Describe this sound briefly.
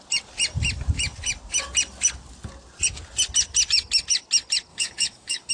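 Great spotted woodpecker chick begging from inside its nest hole.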